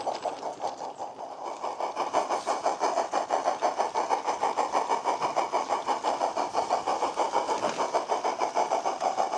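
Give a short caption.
Model steam-locomotive chuffs played by a MyLocoSound sound card in a battery-powered garden-railway Kerr Stuart loco, a quick steady beat timed by the chuff cam on its Bachmann motor block. The train runs steadily.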